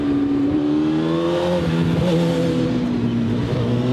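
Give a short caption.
PGM V8 motorcycle's 2-litre V8, built from two Yamaha R1 cylinder banks, revving.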